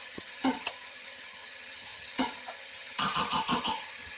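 Ground chicken and a sofrito of carrot, celery and onion sizzling steadily in olive oil in a stainless steel pot. There are a few sharp taps near the start. About three seconds in comes a quick run of knocks and scrapes as a wooden spoon starts stirring the meat in.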